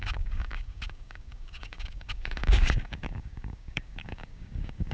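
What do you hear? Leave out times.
Irregular scraping and rubbing noise in several separate bursts.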